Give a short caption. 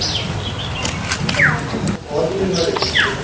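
Birds calling.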